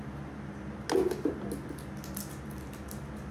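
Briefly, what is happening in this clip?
Cardboard box being opened by hand: scattered crackles and clicks of cardboard and tape.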